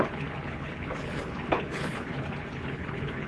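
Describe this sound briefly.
Spicy chicken-feet soup simmering in a pot on a portable gas burner, a steady bubbling hiss. Over it come a few sharp clicks of chopsticks and a ladle against the bowls and pot.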